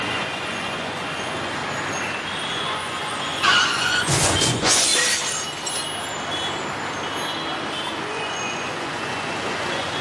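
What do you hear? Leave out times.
Steady street traffic noise.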